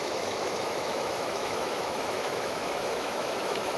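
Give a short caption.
Shallow river water rushing steadily over a cobble riffle.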